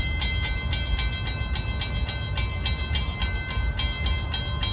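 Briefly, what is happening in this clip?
Edison No. 1 4-4-0 steam train running on the track: a steady low rumble with fast, faint ticking and several steady high ringing tones over it.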